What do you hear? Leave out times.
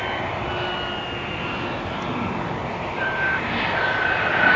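Business jet at power on the runway.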